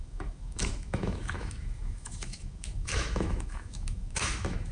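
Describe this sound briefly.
Soft air-dry clay being squeezed and pulled apart by hand, with irregular small crackles and tearing sounds.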